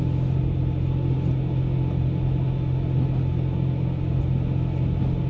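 Cabin sound of a KiHa 120 diesel railcar under way: a steady low engine drone with a constant hum over the rumble of the wheels on the track.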